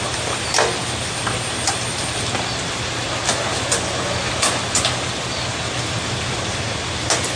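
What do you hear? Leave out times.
Irregular sharp clicks and knocks from a backpack pump sprayer being worked and carried, over a faint steady background hiss.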